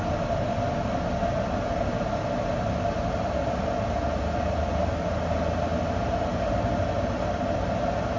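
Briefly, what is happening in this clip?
Camp Chef pellet grill's combustion fan running steadily, a constant hum over a low rumble, as the Savannah Stoker controller holds the grill near its 225° set temperature.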